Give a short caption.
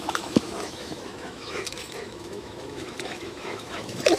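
Two dogs play-fighting, with low, rough growling as they wrestle and mouth at each other, and a few sharp clicks along the way.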